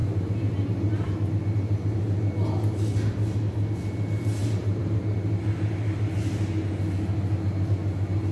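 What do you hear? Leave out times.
Steady low machine hum, unbroken throughout, with faint background voices and occasional light clicks.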